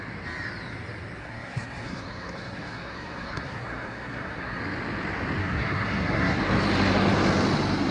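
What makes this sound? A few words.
vehicle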